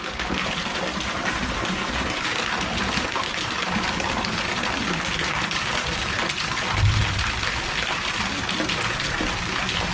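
Steady rushing noise of running water, even throughout, with a single brief low thump about six and a half seconds in.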